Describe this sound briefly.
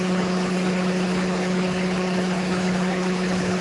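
A car engine running steadily, a constant hum.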